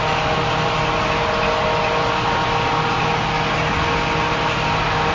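Steady machinery hum over an even hiss, with several constant tones and no change in level.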